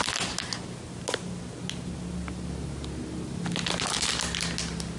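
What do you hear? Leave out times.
Clear plastic bags of baked goods crinkling as they are picked up and moved around, in three spells of rustling with short quiet gaps between them.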